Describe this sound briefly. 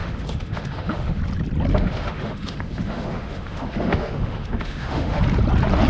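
Wind buffeting the microphone over water splashing and lapping against a kayak as it is paddled, with scattered short splashes.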